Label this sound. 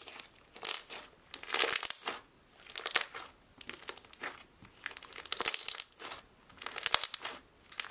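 slime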